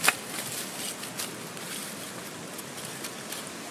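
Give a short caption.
A few sharp, short wooden knocks and snaps over a steady faint hiss.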